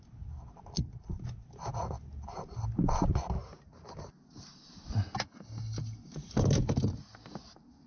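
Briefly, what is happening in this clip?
Hands working a plastic wiring connector and loose wire under a car's dashboard: scraping and rustling with a few sharp clicks.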